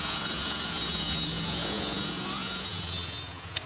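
An engine running steadily, its low hum shifting slightly in pitch, with a thin high steady whine above it that fades near the end; a short sharp click sounds just before the end.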